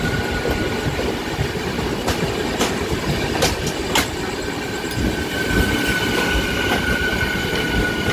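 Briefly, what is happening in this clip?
Passenger train running at speed, heard from an open coach door.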